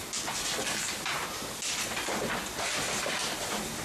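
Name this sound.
paper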